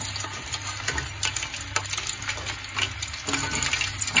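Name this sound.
deep frying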